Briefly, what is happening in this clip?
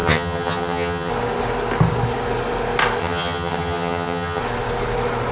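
A few separate sharp clicks and knocks as spice jars, their plastic lids and a metal measuring spoon are handled and set down on a kitchen counter, over a steady low background hum.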